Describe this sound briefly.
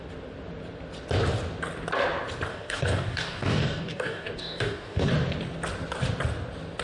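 Table tennis rally.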